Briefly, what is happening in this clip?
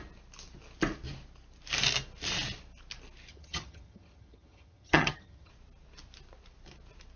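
Eating salad: a fork clicking and scraping in a plastic bowl of lettuce, with crunchy chewing.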